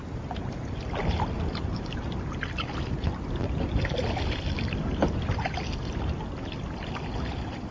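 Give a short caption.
Kayak being paddled on open water: paddle strokes and water sloshing and lapping around the boat.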